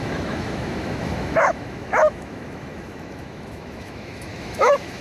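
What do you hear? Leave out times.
A dog barking.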